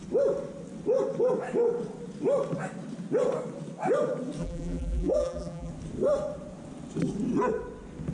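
Small dog barking repeatedly in short, high-pitched yelps, about a dozen, irregularly spaced and sometimes in quick pairs.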